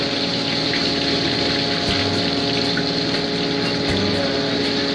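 A fishing boat's engine running steadily under rushing water, with a few faint clicks.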